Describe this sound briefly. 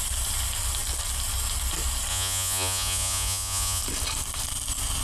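Steady hiss and crackle of metal being melted in a clay crucible under borax flux, with scattered light clicks of metal tongs against the crucible.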